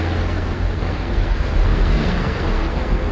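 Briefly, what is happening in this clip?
Car driving on a rain-soaked road, heard from inside: a steady hiss of tyres on the wet surface over a low rumble of the car's running.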